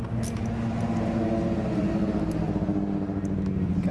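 A vehicle engine running steadily at a constant speed, its pitch shifting only slightly, with a few faint clicks from a socket wrench working the lower triple clamp bolts.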